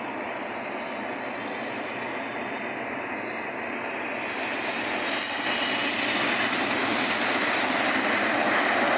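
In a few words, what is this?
jet airliner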